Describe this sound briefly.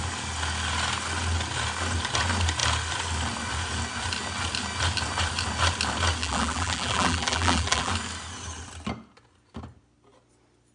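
A few sharp knocks.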